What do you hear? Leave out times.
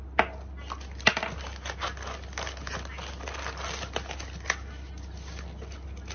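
Packaging being handled: plastic and paper rustling and crinkling, with a few sharp clicks and taps.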